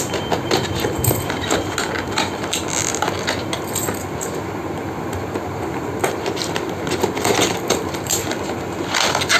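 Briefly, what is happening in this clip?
A small knife blade cutting and scraping at the seals of a cardboard box, giving scattered sharp ticks and scratches.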